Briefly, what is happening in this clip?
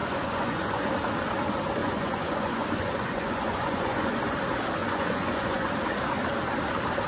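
Valley stream water rushing steadily.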